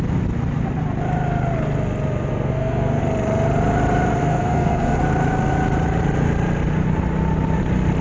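Indoor go-kart engine running hard under the driver; its whine climbs slowly as the kart accelerates, then dips briefly near the end as the driver lifts off.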